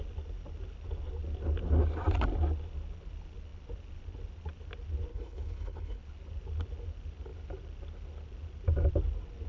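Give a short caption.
Water heard through an underwater camera's housing.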